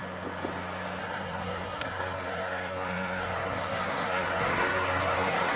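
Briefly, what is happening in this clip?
Narrow-gauge diesel locomotive running as it hauls a train of coaches slowly toward the listener: a steady low engine drone that grows louder as it approaches.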